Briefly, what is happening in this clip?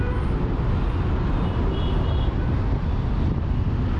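Steady road noise of a motorcycle being ridden through city traffic: the engine running under wind rush and the sound of surrounding vehicles.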